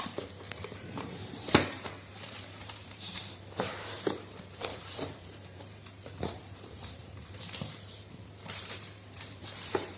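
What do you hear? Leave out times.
Cardboard packaging being handled: irregular light knocks, scrapes and crinkles as a boxed tablet is lifted out of a cardboard gift box.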